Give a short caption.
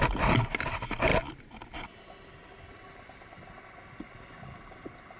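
Irregular knocks and clunks of speargun gear and line being handled on a kayak, over a low rumble of water and camera-housing noise.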